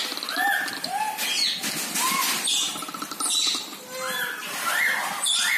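Many short, arched animal calls at several pitches, chirping and squealing about twice a second and often overlapping.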